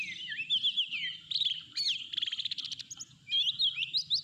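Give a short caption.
Oriental magpie-robin singing: a continuous, rapid stream of varied whistles, chirps and quick up-and-down glides.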